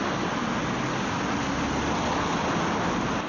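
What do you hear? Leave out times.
Street traffic noise.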